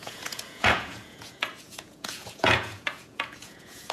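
Two sharp knocks on a tabletop, one about a second in and a louder-bodied one near three seconds, with a few lighter taps and clicks between them.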